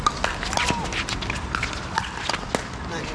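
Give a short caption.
Pickleball paddles striking hard plastic balls: sharp pops at irregular intervals, from more than one court, with indistinct voices.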